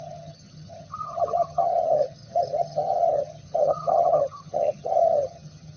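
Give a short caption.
Spotted dove cooing.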